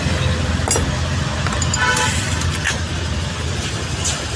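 Metal clinks and knocks of tools and parts on a truck's manual gearbox being assembled by hand: two sharp knocks and a brief ringing clink, over a steady low rumble.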